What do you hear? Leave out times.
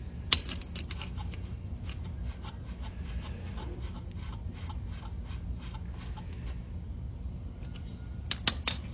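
Light metallic clicks and scraping as the brake cable adjuster nut on a 1968 Honda CT90's front drum brake hub is turned and worked off by hand.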